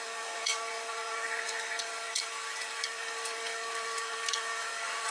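A steady, high-pitched hum with a run of sharp clicks and knocks over it, the loudest about half a second in.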